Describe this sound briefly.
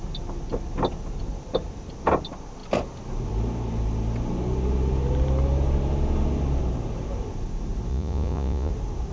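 Heard from inside a car.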